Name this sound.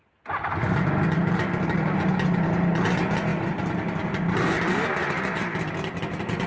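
motorcycle engine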